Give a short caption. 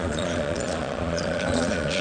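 Basketball being dribbled on a hardwood court, over the steady noise of an arena crowd.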